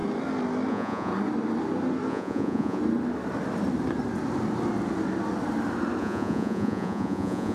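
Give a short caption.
Several V8 stock car engines running together at close range, their pitch wavering up and down.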